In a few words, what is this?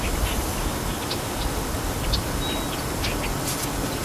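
bird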